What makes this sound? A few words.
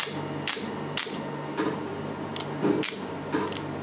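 hair-removal laser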